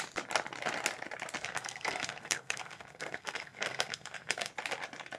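Plastic flour packet crinkling as it is handled and tipped to pour maida into a steel bowl: a louder rustle at the start, then scattered irregular crackles.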